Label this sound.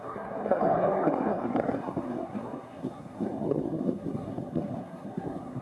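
jet aircraft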